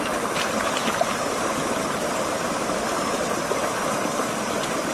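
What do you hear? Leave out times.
Shallow river running over rocks.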